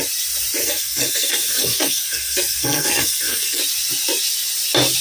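Plastic slotted spoon stirring a thick spice paste with yogurt as it fries in a non-stick pot: irregular wet squelching scrapes a few times a second over a faint sizzle, with one sharp knock about five seconds in.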